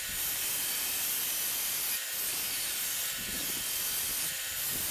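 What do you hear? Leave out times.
Belt grinder shaping a wooden axe handle: a steady hiss of the abrasive belt rubbing on the wood over the running motor.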